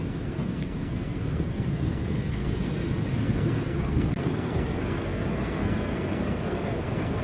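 Large diesel bus engine running close by, a steady low rumble, with a short hiss about four seconds in.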